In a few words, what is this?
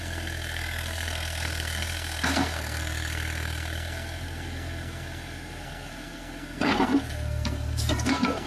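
excavator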